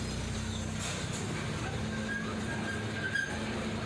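Amusement-park miniature train running, heard from aboard: a steady low rumble and hum of the ride, with a faint high squeal for about a second midway.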